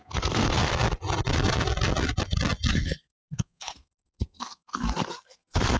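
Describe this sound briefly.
Harsh crackling noise broken up by many abrupt dropouts to dead silence, some long and some very short. This is glitching, corrupted audio from a screen-captured live stream.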